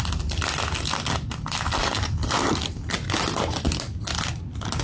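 Cellophane wrapper of a Panini Mosaic cello pack of football cards crinkling and crackling as gloved hands handle it, in quick irregular snaps with the loudest about two seconds in.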